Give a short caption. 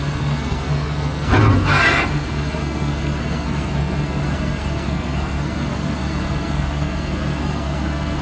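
Okuma MF-46VA vertical machining center running with a steady mechanical hum.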